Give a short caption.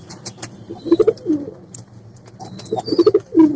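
Domestic fancy pigeons cooing over and over, with a run of high chirps above them. A few short noisy bursts of wing flapping break in.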